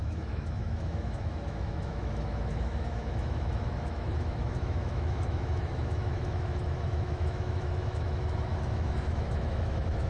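Semi truck's MaxxForce 13 diesel engine running steadily, heard from inside the cab as the tractor pulls a loaded container along at low speed, with a low rumble and road noise.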